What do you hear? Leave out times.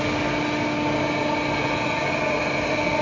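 Pneumatic semi-automatic fence-mesh welding machine running: a steady machine hum with several held tones.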